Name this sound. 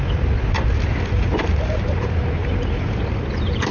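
small parts handling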